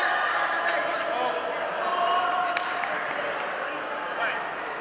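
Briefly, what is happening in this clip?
Several voices shouting and talking over one another.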